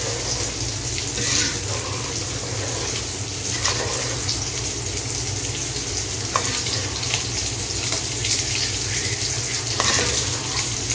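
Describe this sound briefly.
Thick dal simmering and bubbling in a steel pot, a steady hiss, with a spoon now and then scraping or knocking against the pot as it is stirred.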